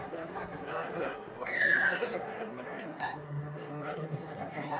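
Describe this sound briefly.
Voices of players and onlookers chattering and calling out around a touch football game.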